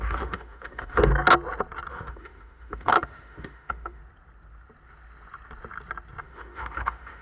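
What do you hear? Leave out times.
Shallow sea water splashing and sloshing around a wader's legs and gear, with irregular sharp knocks and clicks of equipment, several of them loud.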